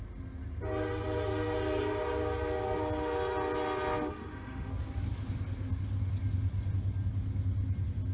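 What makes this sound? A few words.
freight train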